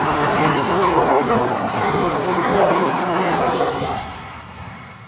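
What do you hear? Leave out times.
Stadler Tango tram passing close by: the rolling noise of its wheels on the rails, loudest as it goes past.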